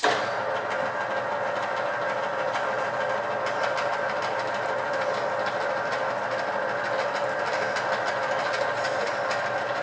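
Metal lathe switched on about a third of half a second in, then running steadily with a gear whine and fine irregular ticking as a hand-repaired tap, lubricated with oil, is run slowly into the spinning workpiece to cut a thread.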